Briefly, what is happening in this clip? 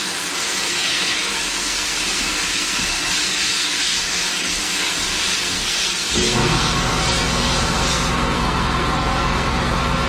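Sandblaster blasting glass beads.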